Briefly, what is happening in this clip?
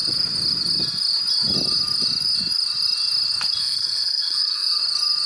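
Insects chirping steadily in the grass, a fast pulsed high-pitched trill.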